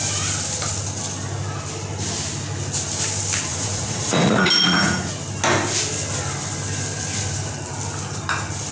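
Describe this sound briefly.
Kitchen utensils and dishes clinking and knocking: scattered sharp taps.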